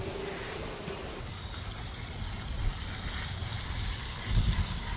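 Garden hose spray nozzle hissing as water rinses carburetor parts clean after an overnight soak in cleaner. Low rumbles of wind on the microphone come in near the end.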